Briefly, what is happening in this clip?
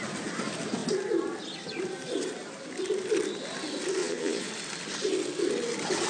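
Domestic pigeons cooing faintly, one low phrase after another.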